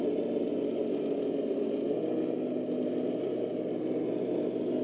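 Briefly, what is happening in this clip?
Traxxas TRX-6 Mercedes-Benz G63 RC crawler driving at a steady pace while towing a loaded trailer: a steady droning hum from its drive.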